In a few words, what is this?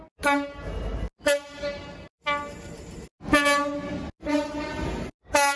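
train horn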